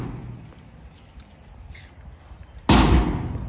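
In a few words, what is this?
drum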